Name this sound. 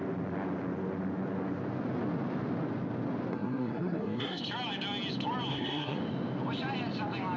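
aircraft engine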